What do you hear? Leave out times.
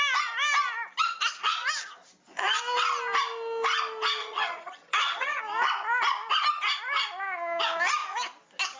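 Chihuahuas 'singing': small dogs howling together in wavering, yipping howls, broken now and then by a long steady held note.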